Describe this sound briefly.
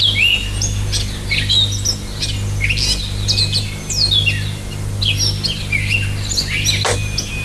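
Small birds chirping, with many short rising and falling calls one after another over a low steady hum.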